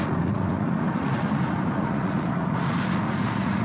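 Pickup truck engine running steadily at cruising speed with road noise, heard from inside the cab.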